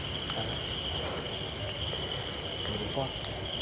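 Night chorus of insects such as crickets, a steady high-pitched trilling in several pitches that runs on without a break.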